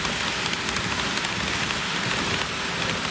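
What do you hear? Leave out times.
N-gauge model train (KATO E235-1000 series, 15 cars) running on layout track.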